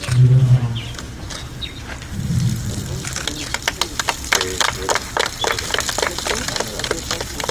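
Scattered hand claps from a small group, starting about halfway through and going on irregularly for several seconds. Murmured voices come before them.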